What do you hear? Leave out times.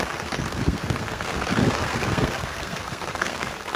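Heavy rain falling steadily, an even hiss of drops.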